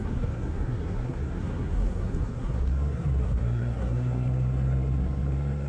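Car cabin noise while driving: a steady low engine drone and tyre rumble from the road, with the engine's hum growing stronger about two and a half seconds in.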